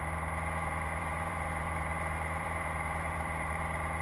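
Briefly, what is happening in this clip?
Light aircraft's engine and propeller running steadily, heard from inside the cockpit in flight.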